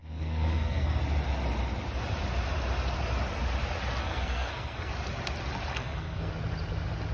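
Steady outdoor background noise, a low rumble under a hiss, that cuts in and out abruptly, with two faint clicks about five and a half seconds in.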